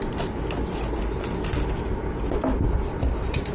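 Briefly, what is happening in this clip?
Paper leaflets being handled inside a cardboard box: paper rustling with light taps and knocks against the cardboard.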